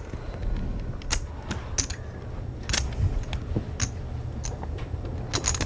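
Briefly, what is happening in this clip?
Poker chips clicking against each other as a player handles them at the table.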